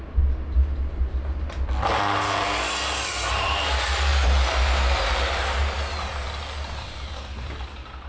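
Sliding compound mitre saw starts up about two seconds in and cuts through a wooden batten for a second or so, then its blade winds down with a falling whine over the last few seconds. A couple of clicks come before the start.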